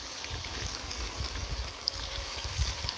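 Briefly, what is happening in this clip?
Curry spice paste frying in a hot iron wok, sizzling as a wooden spatula stirs and scrapes it, with low knocks of the spatula against the pan. After liquid is added.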